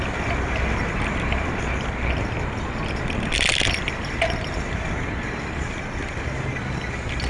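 Steady rush of wind and tyre noise picked up by an action camera on a moving bicycle. A short, sharp clatter breaks in about three and a half seconds in, with a small click just after.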